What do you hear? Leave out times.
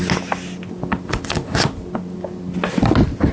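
Water-damaged magazine pages being turned and handled, the stiffened paper crinkling and crackling in repeated bursts with short pauses between the page turns.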